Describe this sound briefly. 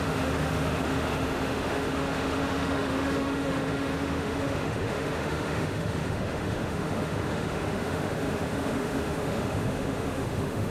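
Tractor engine running steadily under load while pulling a Dewulf RA2060 trailed potato harvester, with the harvester's machinery working alongside.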